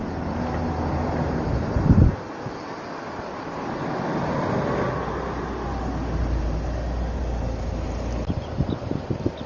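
Outdoor field recording with a motor vehicle's engine running close by: a steady low hum that stops abruptly after a bump about two seconds in. A lower rumble then swells and fades.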